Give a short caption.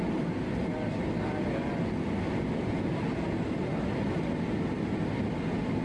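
Steady cabin noise of a jet airliner taxiing: the jet engines running at idle, with a low rumble from the wheels rolling over the taxiway and a few faint steady whining tones.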